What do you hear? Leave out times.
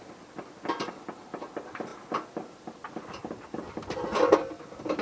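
Sporadic gunfire.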